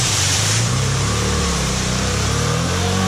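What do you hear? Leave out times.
Side-by-side UTV engine revving up and down as it drives through a creek, with water and mud splashing.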